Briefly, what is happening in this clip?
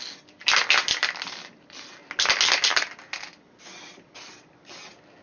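Aerosol spray paint can hissing in repeated bursts as coats of paint go onto a guitar body.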